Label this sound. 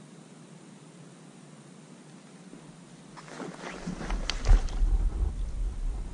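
shotgun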